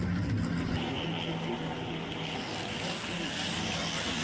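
Model train running on a layout: a steady low hum with a rushing whir of wheels and motor as a model diesel locomotive passes close by.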